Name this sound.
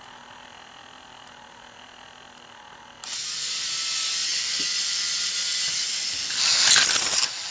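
launch mechanism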